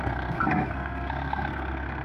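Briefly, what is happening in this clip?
Belarus MTZ-510 tractor's diesel engine running under load as it hauls a sand-loaded trolley out of soft ground. A few sharp knocks break through the engine.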